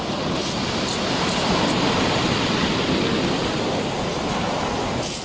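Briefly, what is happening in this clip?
Sea surf breaking on a beach.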